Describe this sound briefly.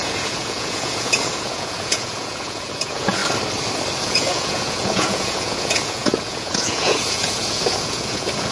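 Fish curry (macher jhol) sizzling and bubbling in a kadai over a wood fire, a steady hiss broken by scattered sharp clicks.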